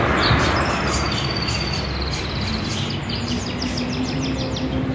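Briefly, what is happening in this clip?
Street ambience: a steady wash of traffic noise with small birds chirping rapidly and repeatedly in the street trees.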